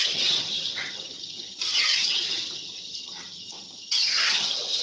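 Metal spatula stirring a wok full of beaten eggs as they cook, three scraping, sizzling strokes about two seconds apart, each fading out.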